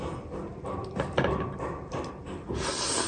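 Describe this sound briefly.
Close-miked eating by hand: wet chewing and lip smacking.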